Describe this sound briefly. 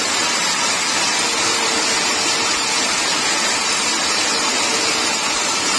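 Toroidal transformer winding machine running steadily, its toothed shuttle ring spinning through the core as copper wire is wound on.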